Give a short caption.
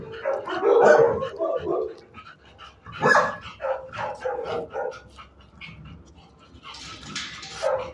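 A four-month-old puppy barking and yipping in repeated bursts.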